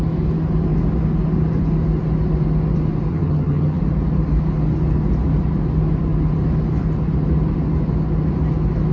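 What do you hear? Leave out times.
Cabin noise of an Airbus A321-211 taxiing: a steady rumble from its CFM56 engines at taxi power with a constant hum.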